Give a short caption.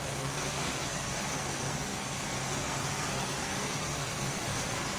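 Steady cockpit noise of an Airbus A320 in flight on approach: an even rush of airflow and air conditioning with a low steady hum beneath it.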